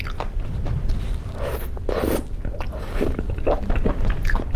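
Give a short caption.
A person chewing a mouthful of crunchy bean sprouts and seafood, a steady run of crisp, irregular crunches.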